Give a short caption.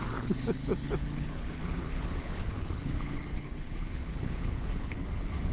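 Husqvarna Norden 901's parallel-twin engine running steadily while riding, under a constant rush of wind and road noise.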